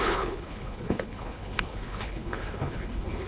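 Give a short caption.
A cat's paws and claws tapping and scratching on a wooden floor as it plays, making a few scattered sharp clicks.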